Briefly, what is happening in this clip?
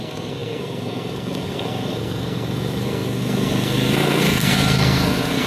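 Adventure motorcycle engines running.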